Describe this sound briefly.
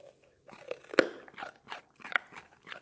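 A Doberman crunching and chewing pieces of carrot, with rapid sharp crunches.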